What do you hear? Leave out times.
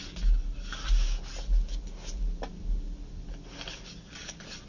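Pages of a large art book being turned by hand.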